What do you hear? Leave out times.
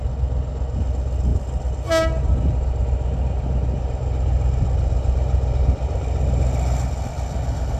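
Rumble of freight wagons on the rails with high-pitched wheel squeal from a container freight train passing close alongside.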